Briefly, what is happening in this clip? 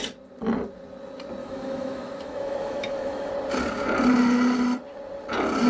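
Wood lathe spinning a wooden blank while a hand-held turning gouge cuts it, roughing it round: a steady rasping hiss of wood being cut, broken by several short gaps.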